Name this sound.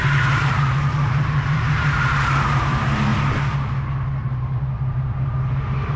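traffic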